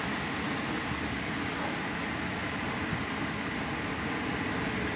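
Strong storm wind blowing steadily, buffeting the phone's microphone with a low rumble.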